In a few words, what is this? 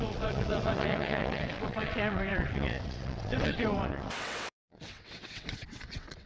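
snowboard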